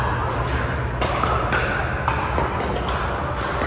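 Pickleball paddles striking plastic balls: a string of sharp pops and taps at irregular intervals, some with a brief hollow ring, over a steady low hum. The sharpest pop comes right at the start.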